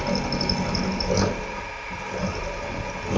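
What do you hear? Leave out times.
Milling machine running.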